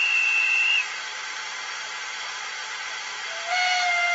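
Sound decoder of a Brawa 40411 model PKP Pt31 steam locomotive playing whistle sounds through its small onboard speaker: first a short, high single-tone whistle of about a second, then, near the end, a longer, lower multi-tone steam whistle that slides up slightly as it starts. A steady faint hiss lies under both.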